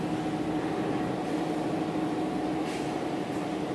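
Wuxi WD269E3TAD50 diesel engine of a 500 kW standby generator set running at a steady speed, a constant even hum with no change in pitch.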